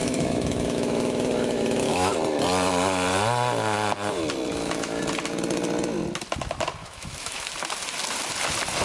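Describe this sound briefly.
Two-stroke chainsaw running.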